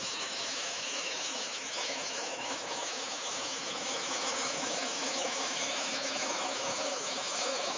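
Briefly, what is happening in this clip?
Plasma torch on a CNC gantry cutting machine cutting steel plate: a loud, steady high-pitched hiss from the arc.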